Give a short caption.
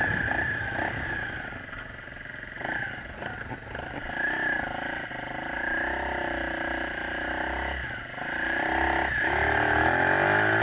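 Romet CRS 50/80 small motorcycle engine under way.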